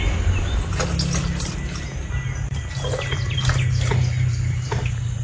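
Liquid being poured from a ceramic pitcher into a clay butter churn, with a few light clinks of the pitcher against the clay and birds chirping faintly.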